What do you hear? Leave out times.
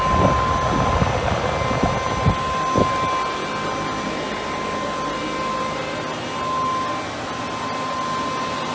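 Fanuc Robodrill Alpha T14iA CNC drilling centre running a machine cycle.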